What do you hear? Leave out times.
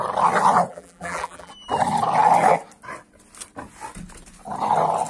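American Staffordshire terrier growling at a Kuvasz puppy during rough play, in repeated short bouts of growls with brief quieter pauses.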